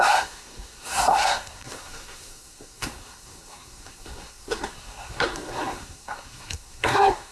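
Kitchen knife slicing tomatoes on a wooden cutting board: a few soft, separate cuts and taps, spaced about a second apart.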